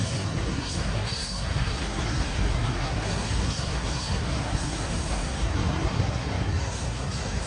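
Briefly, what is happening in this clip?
Freight train rolling past: covered hopper and autorack cars clattering steadily over the rails, with brief high wheel squeals coming and going.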